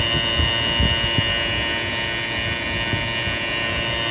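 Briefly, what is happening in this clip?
Motor-driven trimming wheel spinning against the bristles of a rotating nylon brush roller on a lathe, trimming them even. The sound is a steady high-pitched machine whine over a dense hiss.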